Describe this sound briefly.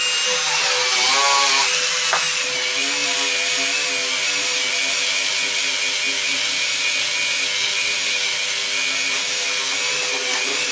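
Handheld rotary tool spinning a polishing wheel against a glass paperweight coated in polishing compound, for the final polish.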